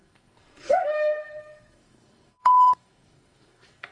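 A short, loud single-tone censor bleep at about 1 kHz, around two and a half seconds in. Before it, about a second in, comes a drawn-out vocal sound from one of the people at the table.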